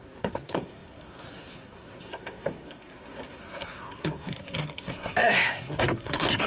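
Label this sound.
ratchet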